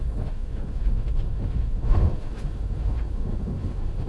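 Mahindra XUV500 driving slowly over a rough dirt track, heard from inside the cabin: a steady low rumble of engine and tyres, with scattered knocks and rattles from the bumps.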